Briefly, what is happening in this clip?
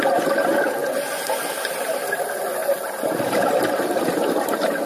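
A scuba diver's regulator breathing underwater, heard through the camera housing.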